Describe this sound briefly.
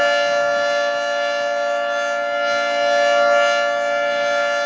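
Federal Signal 2T22 two-tone outdoor warning siren sounding a loud, steady chord at full pitch for its monthly test. The level swells and eases slightly as the rotating horns sweep past.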